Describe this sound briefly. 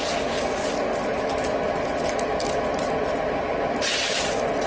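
Kitchen handling noises while food is dished up.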